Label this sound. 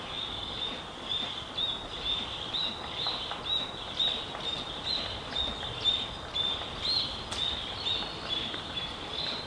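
animal call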